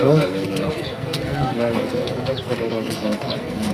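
Indistinct background voices: people talking at a market stall, quieter than close-up speech.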